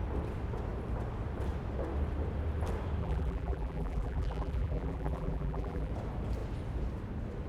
Kilinskiego Lodz, autor: Aleksandra Chciuk